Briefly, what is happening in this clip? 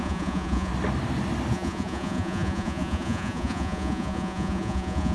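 JCB 3DX backhoe loader's diesel engine running steadily under digging load.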